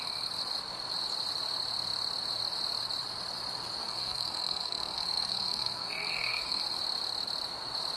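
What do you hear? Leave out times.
Outdoor ambience of insects and frogs: a steady, high-pitched insect drone.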